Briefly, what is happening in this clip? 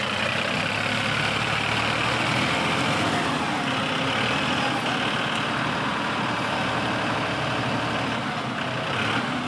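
Massey Ferguson 2607 tractor's diesel engine running steadily under load while its front loader pushes through soil and manure, the engine note rising and falling now and then.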